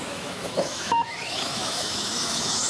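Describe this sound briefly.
1:8-scale electric off-road RC buggies running on a dirt track: their motors whine over a steady hiss.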